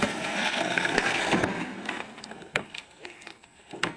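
Skateboard wheels rolling over asphalt in a steady gritty rumble that fades out after about a second and a half. Then come two sharp clacks of a skateboard striking, the second near the end as a skater gets onto a plywood plank ramp.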